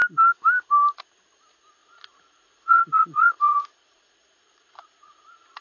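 A clear four-note whistle, given twice about three seconds apart; each phrase has short, slightly up-turned notes, the last one lower.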